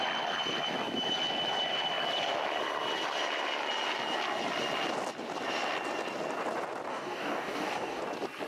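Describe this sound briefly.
W-3A Sokol helicopter in flight.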